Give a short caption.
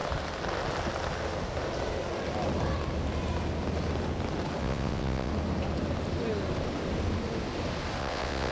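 Strong wind and heavy rain of a nor'easter storm, with wind buffeting the action camera's microphone into a steady low rumble under the hiss of the rain.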